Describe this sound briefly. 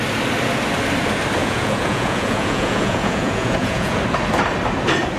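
Diesel locomotive horn of a GE B23-7 leading a GP9 blowing for a grade crossing.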